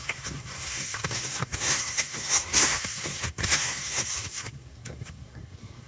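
Silicone spatula stirring a dry flour mix in a plastic mixing bowl: soft, uneven scraping and rustling with small taps against the bowl, dying down about four and a half seconds in.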